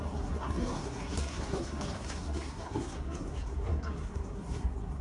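Fingertips rubbing and patting sunscreen cream into facial skin, giving faint soft wet ticks at irregular moments over a steady low hum.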